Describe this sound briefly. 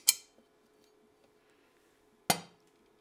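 Workshop metalwork: light metal clicks.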